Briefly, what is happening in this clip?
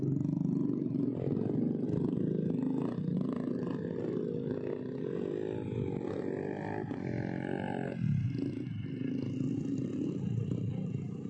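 Trail motorcycle engines revving unevenly, the pitch rising and falling as the bikes labour through mud under loads of grain sacks.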